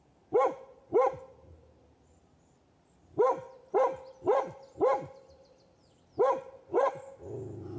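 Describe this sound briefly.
A dog barking over and over, in quick groups of two to four barks with short pauses between them.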